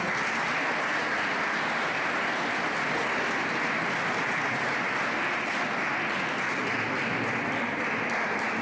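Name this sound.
audience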